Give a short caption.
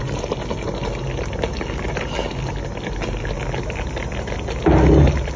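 Pot of white soup boiling with a steady bubbling as ground crayfish is added.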